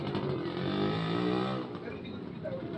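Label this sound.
vehicle engine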